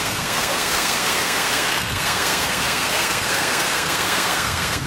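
Steady wind noise rumbling on the camcorder microphone, an even rushing hiss with a heavy low end.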